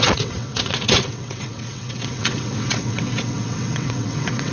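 Small plastic toy capsule from a chocolate surprise egg clicking as it is handled and pried open: a quick cluster of sharp clicks in the first second or so, then a few single clicks.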